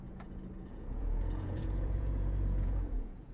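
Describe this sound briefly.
Motorboat engine running steadily at low speed, a continuous low hum.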